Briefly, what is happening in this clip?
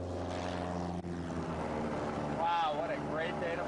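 A Cessna 172's piston engine droning steadily, heard inside the cockpit.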